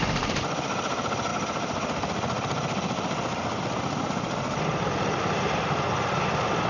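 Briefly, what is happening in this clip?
Continuous loud drone of aircraft engines with a rapid pulsing beat, its tone changing abruptly several times.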